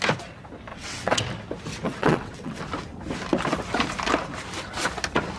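A person moving about and handling things: irregular rustling, with soft knocks and thuds several times a second.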